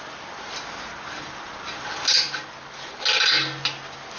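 Small clicking and clattering of zip ties and hand tools being handled while wiring is tied up, in two short bursts about two and three and a half seconds in.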